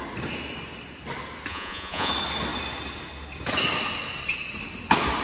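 Badminton doubles rally: a string of sharp racket hits on the shuttlecock, about seven in all, the loudest near the end, with shoes squeaking briefly on the court mat between hits.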